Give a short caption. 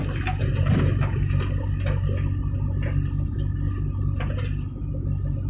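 JCB 3DX backhoe loader's four-cylinder diesel engine running steadily under hydraulic load as the backhoe digs and swings.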